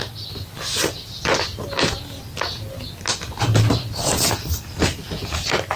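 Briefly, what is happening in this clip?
Sheet of paper being handled and folded by hand.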